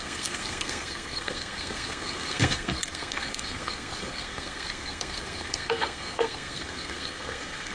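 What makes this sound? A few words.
insects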